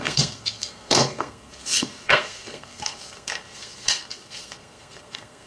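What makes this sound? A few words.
trim router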